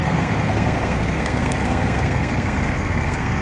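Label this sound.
engine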